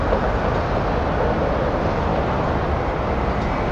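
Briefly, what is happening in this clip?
Steady road-traffic din of passing cars and trucks.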